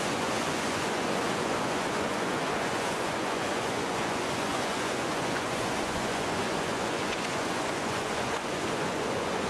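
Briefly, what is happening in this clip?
Hurricane storm-surge surf and floodwater rushing, with strong wind, making a steady, unbroken wash of noise.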